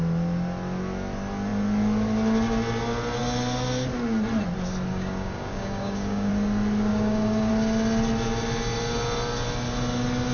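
Peugeot 106 XSi rally car's engine heard from inside the cabin under hard acceleration, its pitch climbing steadily, with upshifts about four seconds in and again near the end.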